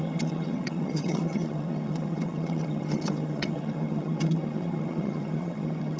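Scattered sharp metallic clicks and clinks of hands and tools working on a mini excavator's fuel filter assembly, where a brass sediment bowl is being undone. The loudest click comes about four seconds in.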